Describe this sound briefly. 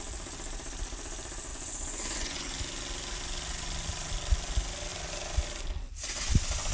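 Wilesco D48 twin-cylinder model steam engine running, with a quick rhythmic knocking under a steady hiss of steam.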